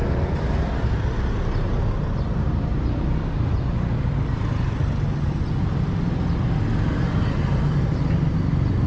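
Street traffic: motorcycles and cars passing close by, with a steady engine hum that grows a little louder near the end.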